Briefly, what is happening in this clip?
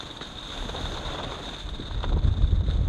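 Wind buffeting the microphone of a camera moving fast down a ski slope.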